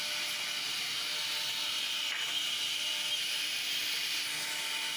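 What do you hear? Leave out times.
CNC router spindle running with a steady high whine as its bit carves a 3D relief into a 70 mm-thick wooden door.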